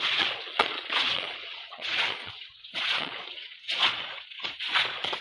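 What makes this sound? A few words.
water splash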